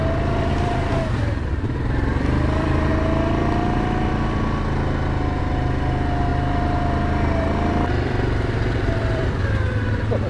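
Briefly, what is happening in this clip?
Yamaha Kodiak ATV engine running while riding a trail, its pitch easing down and climbing again several times as the throttle is let off and opened.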